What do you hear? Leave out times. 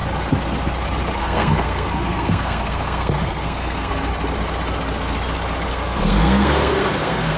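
Truck engine idling steadily.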